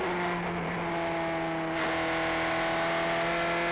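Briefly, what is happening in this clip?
Formula 3 car's four-cylinder racing engine at full throttle, heard from the onboard camera.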